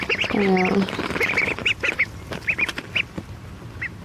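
Ducklings peeping, a rapid string of short high calls that thins out after about two seconds, with a brief lower call about half a second in. Light clicks run through the first couple of seconds as the ducklings peck peas from a plastic plate.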